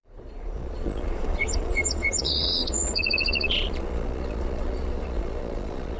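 Small birds chirping: a run of quick high chirps and short trills over a steady outdoor background hiss, which fades in after a brief silence at the start. The chirps stop about three and a half seconds in, leaving only the background.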